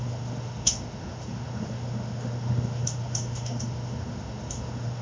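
Scattered light clicks and taps from handling small crafting tools and paint containers, over a steady low hum.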